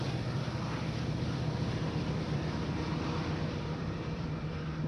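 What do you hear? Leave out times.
Union Pacific SD70ACe diesel locomotive, the rear distributed-power unit of a freight train, moving away, its 16-cylinder two-stroke engine a steady pulsing drone.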